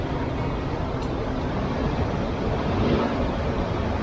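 Steady rushing noise of wind and sea at a rocky shore, low and even, swelling a little about three seconds in.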